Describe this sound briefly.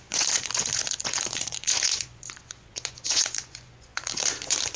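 Clear plastic packaging bag crinkling as hands work a squishy toy partly out of it, in irregular bursts with short pauses.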